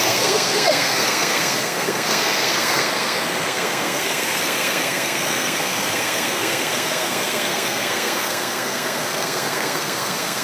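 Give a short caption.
Rocky river running fast, a steady rush of water.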